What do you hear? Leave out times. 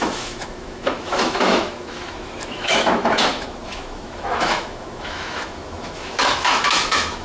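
Clock ticking steadily and faintly.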